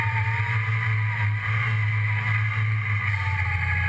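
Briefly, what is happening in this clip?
Off-road buggy's engine running under load on a dirt track, heard from on board. Its pitch rises and falls again and again as the throttle is opened and eased off.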